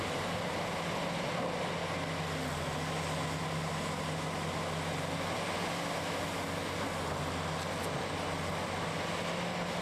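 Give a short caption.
Caterpillar 375 hydraulic excavator's V12 diesel running steadily under load as it digs and loads rock into a dump truck.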